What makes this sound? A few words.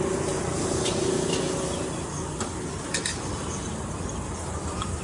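dishes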